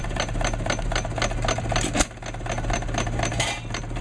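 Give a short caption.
Lauson L hit-and-miss gas engine running under belt load.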